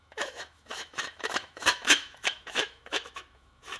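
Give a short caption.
Gloved hands handling and twisting the metal housing of a Pyr-A-Larm industrial smoke detector.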